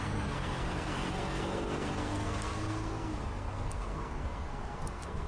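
Road traffic going by, a vehicle's engine note clearest in the first few seconds over a steady low rumble.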